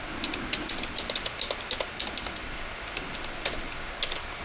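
Typing on a computer keyboard: a quick run of keystrokes for about two seconds, then a few scattered key taps.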